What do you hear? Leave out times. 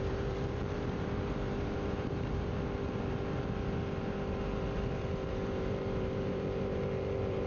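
Racing jet boat's engine running hard at a steady high pitch, heard from on board, over a steady rushing noise.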